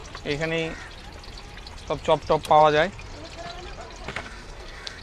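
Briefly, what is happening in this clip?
Voices speaking in a few short phrases over a steady background hiss.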